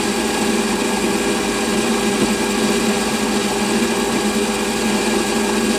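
Small hobby lathe running steadily, a constant motor and drive hum with several steady tones, as it spins an offset eccentric workpiece.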